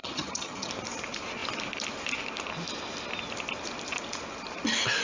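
Puppy lapping and smacking at soft food in a dish: a run of small, irregular wet clicks over a steady hiss. A person starts laughing loudly near the end.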